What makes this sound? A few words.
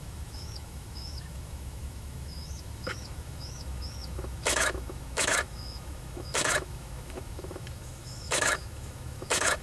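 camera shutter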